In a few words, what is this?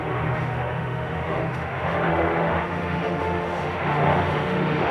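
propeller aircraft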